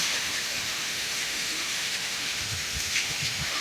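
Heavy rain falling steadily, an even hiss of rain on the ground and standing water, with a few short low rumbles in the second half.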